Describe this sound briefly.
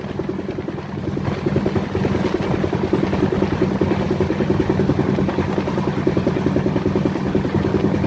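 Express passenger train running at about 130 km/h, heard from an open coach door: a steady rumble and rattle of wheels on the rails with rushing air.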